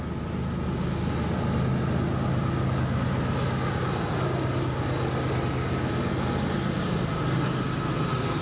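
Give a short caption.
A double-stack container train rolls past with steady wheel-on-rail noise.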